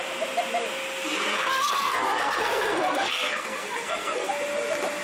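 Shop vacuum running with a steady whine, drawing the air out of a trash bag sealed around a person; the whine steps up a little in pitch about four seconds in. Giggling and chatter over it.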